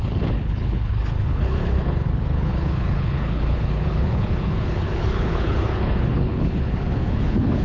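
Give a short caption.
Motorcycle engine running under way.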